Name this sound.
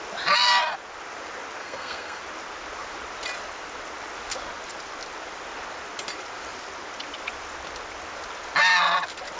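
goose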